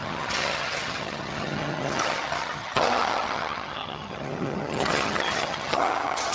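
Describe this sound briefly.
Skateboard wheels rolling on a smooth concrete floor.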